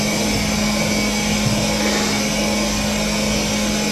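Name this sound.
hum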